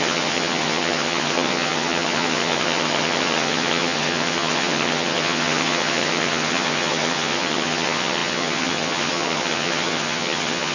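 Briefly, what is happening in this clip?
Steady wind ambience: an even rushing hiss with no gusts, bird calls or other sounds standing out.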